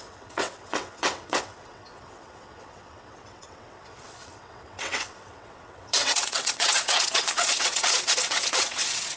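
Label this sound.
knife chopping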